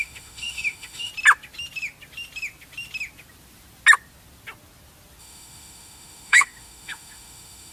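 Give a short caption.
Grey francolins calling.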